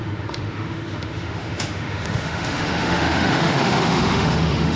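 Mitsubishi two-stroke brush-cutter engine running just after being pull-started, getting louder from about two and a half seconds in. A sharp knock comes near the end.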